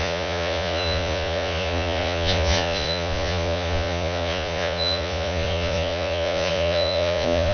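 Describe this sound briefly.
Chicken quarters sizzling as they are laid on the hot grates of a Masterbuilt Gravity Series 560 charcoal smoker, over the steady hum of its fan.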